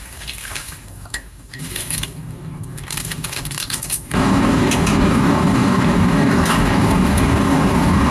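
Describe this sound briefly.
A few sharp clicks of a metal spoon on a glass bowl as chili sauce is scraped into a cast-iron braiser.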